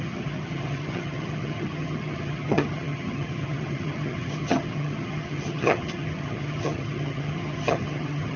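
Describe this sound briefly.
A kitchen knife chopping carrot on a wooden cutting board.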